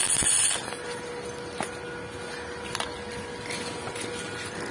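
Stick (arc) welding electrode crackling for under a second as a tack weld is laid on a steel bracket. A few faint clicks follow as the tacked sprocket and chain are turned by hand.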